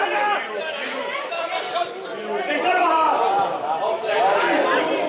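Several spectators' voices talking and calling out at once, overlapping into a continuous chatter with no single clear speaker.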